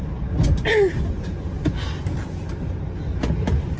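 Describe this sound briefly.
Volvo skip lorry's diesel engine idling with a steady low rumble while oncoming vehicles pass close by. Several sharp knocks come through.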